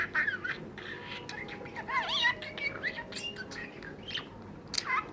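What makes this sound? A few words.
parrot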